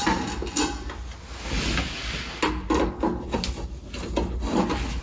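Screwdriver working the screws on the thin sheet-metal access cover of an electric water heater as the cover is unscrewed and lifted off: a scatter of light clicks and knocks, with a soft rasp about one and a half seconds in.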